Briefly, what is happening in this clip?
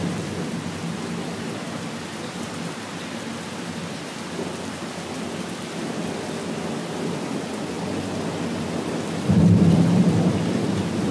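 Thunder over steady rain.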